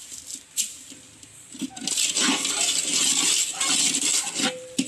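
Sugar being stirred and scraped around a dry metal wok with a ladle: gritty scratching of granules against the pan, with clinks and knocks of the ladle on the metal. A few clicks come early, then the scraping gets dense from about one and a half seconds in.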